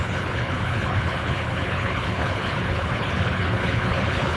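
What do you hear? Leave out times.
ET22 six-axle electric freight locomotive hauling a freight train as it approaches, growing steadily louder, with a low steady hum.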